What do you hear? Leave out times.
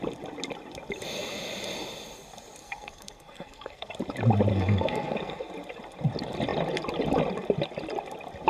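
Scuba diver breathing through a regulator underwater: a short hissing inhale.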